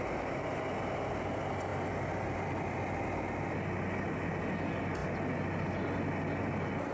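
Steady roar inside a jet airliner's cabin in cruise: engine and airflow noise, with a constant low hum beneath it.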